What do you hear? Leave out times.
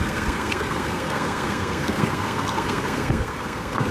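Wind buffeting the microphone over the steady rush of a shallow river running over rocks.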